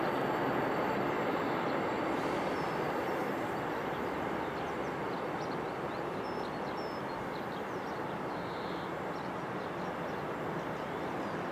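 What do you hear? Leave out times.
Freight train of enclosed car-carrier wagons rolling past on a curve: the steady rolling noise of steel wheels on rails.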